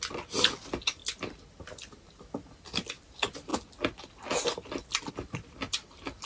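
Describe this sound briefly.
Close chewing and crunching of crisp fried flatbread and raw cucumber.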